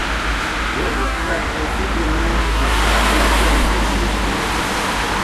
ambiance traffic people on the street 001
street sounds: traffic/cars people walking by and talkinng
ambiance, ambience, ambient, atmo, atmos, atmosphere, atmospheric, background, background-sound, cars, city, field-recording, general-noise, noise, people, soundscape, steps, street, talking, traffic, voice, walking